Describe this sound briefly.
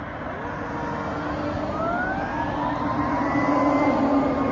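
A fire engine's Q2B mechanical siren winding up.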